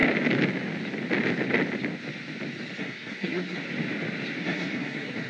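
Wind rushing over an outdoor nest-camera microphone, with quick clicking begging calls from heron chicks in the nest, strongest in the first two seconds.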